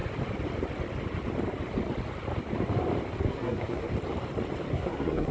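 Steady wind rumbling on the microphone over small waves washing across shallow water onto a sandy beach.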